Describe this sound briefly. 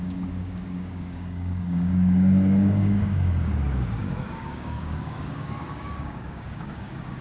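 Street traffic.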